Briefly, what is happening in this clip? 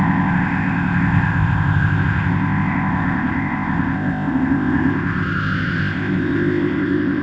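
A 2019 Ducati Panigale V4's 1103 cc V4 engine under race load, heard from a camera mounted on the bike.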